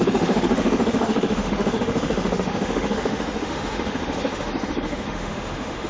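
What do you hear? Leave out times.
Firefighting helicopter with a slung water bucket flying overhead, its rotor blades beating rapidly and steadily, slowly fading as it moves away.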